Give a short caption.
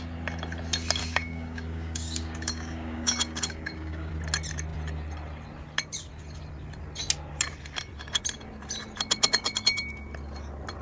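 Light metallic clinks of steel washers being handled and fitted onto a scooter's crankshaft stub at the variator pulley: scattered sharp ticks.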